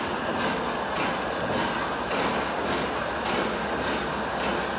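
Train rolling along the track: a steady rumbling noise with a sharp click about once a second.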